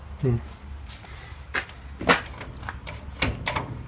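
A few sharp metallic clicks and knocks, several in quick succession near the end, as the latch handle of a locked metal door is tried and the door will not open.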